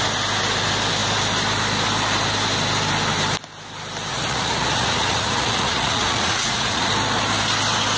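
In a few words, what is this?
threshing machine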